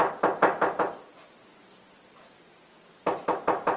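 Knocking on a door: two rounds of about five quick knocks, the second coming about three seconds after the first.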